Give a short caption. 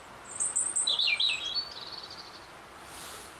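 European robin singing: three short phrases of high, thin warbling notes with pauses between them.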